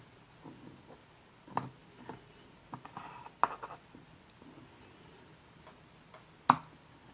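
Metal tweezers clicking and tapping as small chips are lifted off a circuit board and set down on a wooden board: a few sharp clicks about one and a half, three and a half and six and a half seconds in, the last the loudest, with light scraping around the second one.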